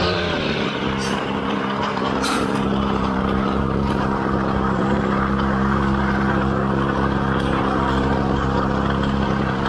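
Brush cutter engine dropping from high revs to idle about half a second in, then idling steadily. A couple of faint clicks are heard early.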